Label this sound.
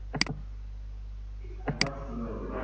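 computer mouse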